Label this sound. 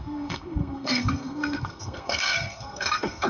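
metal pot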